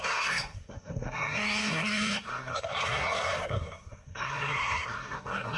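A flock of white domestic geese honking loudly, many calls overlapping in bouts of about a second with short breaks between them.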